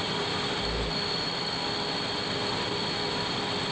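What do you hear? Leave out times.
Volkswagen car on a hub dynamometer accelerating at wide-open throttle, over a steady mechanical hum with a high whine.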